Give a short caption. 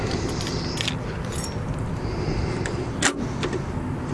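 A bunch of car keys jangling in the hand.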